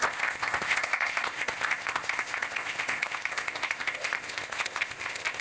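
Concert audience applauding, with one pair of hands clapping close by at about six claps a second.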